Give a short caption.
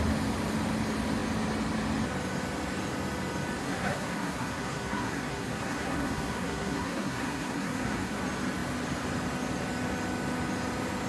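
TCM automatic horizontal hydraulic baler and its feed conveyor running steadily, with a constant motor and hydraulic-pump hum over mechanical noise.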